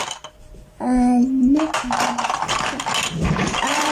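Plastic Duplo bricks clattering and clicking against each other as a hand rummages through a plastic storage tub of bricks. A child's voice holds a drawn-out hummed note twice, once about half a second in and again near the end.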